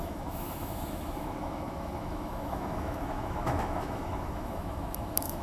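Transperth electric suburban train running along the track, heard from inside the carriage: a steady rumble of wheels on rail, with a brief louder swell about three and a half seconds in and a sharp click near the end.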